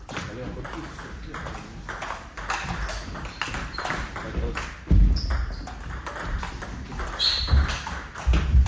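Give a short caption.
Table tennis rallies: the ball clicking quickly back and forth off bats and table.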